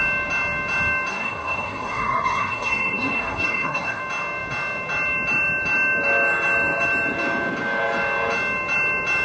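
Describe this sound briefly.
An Amtrak Pacific Surfliner train sounds its horn for a grade crossing in the standard long, long, short, long pattern while the crossing bell rings steadily.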